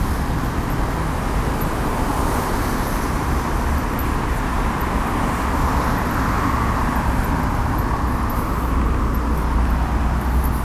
Soundscapes > Urban
Heavy city traffic during rush hour. This is not recorded from a steady spot. It is recorded while I am walking through the traffic for about 2 kilometers. At first on a big avenue and then on a kind of a smaller street that leads to the metro station. My footsteps are NOT heard. What is hears is just the traffic with occasional cars, trucks, motorcycles passing by. Also, while walking I am passing through points that a sound is coming out from a radio, or a bit of small talk is heard.